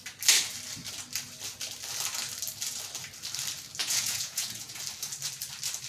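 Soft scratchy rustling and handling sounds from hands winding mauli thread around two dried turmeric roots. A couple of sharper clicks come about half a second in and again near four seconds.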